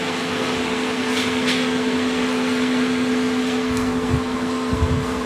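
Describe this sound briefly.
Steady machine hum on two low pitches, from a running fan or similar appliance.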